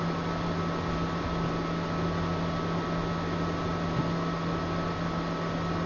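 A steady low hum over an even hiss, with a faint high steady tone, unchanging throughout; one small click about four seconds in.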